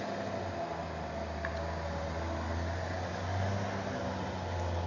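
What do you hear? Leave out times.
Wartburg Tourist's three-cylinder two-stroke engine running steadily at low revs as the car creeps forward.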